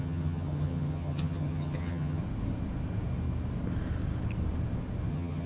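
Steady low background rumble with a few faint, sharp clicks.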